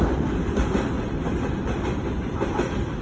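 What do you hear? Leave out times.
Freight train wagons rolling past, a steady heavy rumble with wheels clacking on the rails.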